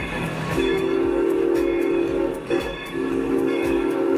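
Steam locomotive's chime whistle blowing two long blasts, a chord of several notes, with a short break between them, over a regular beat of about two to three puffs a second.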